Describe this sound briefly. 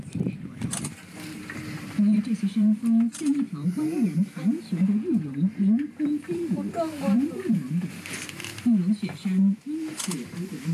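Indistinct, low-pitched voices talking throughout, muffled so that no words can be made out.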